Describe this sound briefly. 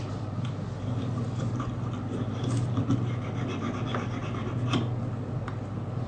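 Irregular small clicks and scrapes of metal work on the single coil of an EHPro Bachelor X RTA while the freshly fitted 0.27-ohm coil is dry-fired (glowed in). A steady low hum runs underneath.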